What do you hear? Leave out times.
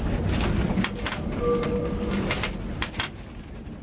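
Lisbon route 28 tram running along its rails, heard from the driver's platform.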